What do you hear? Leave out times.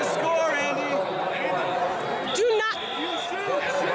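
Indistinct chatter of many voices echoing in a large sports hall, with a few short thuds.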